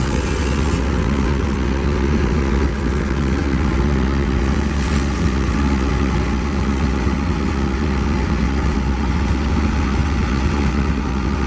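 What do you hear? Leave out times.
A large engine running steadily with a deep hum, holding one pitch and level throughout.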